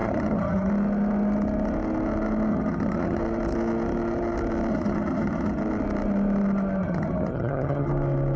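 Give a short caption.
1600cc race car's engine heard from inside the cabin, running hard at high revs. Its pitch climbs and drops back several times as the revs rise and fall.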